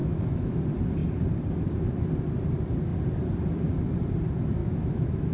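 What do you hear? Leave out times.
Steady low rumble and rush of a Boeing 787's cabin in flight, the engines and airflow heard from a passenger seat.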